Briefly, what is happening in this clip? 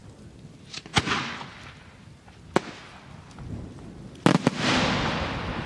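Italian multi-break aerial salute shells bursting overhead: a series of loud, sharp bangs, some single and some in quick pairs or triples, each trailed by a long rolling echo that fades away.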